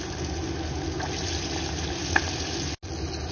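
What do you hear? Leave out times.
Flour-coated chicken wings deep-frying in hot oil in a steel pot.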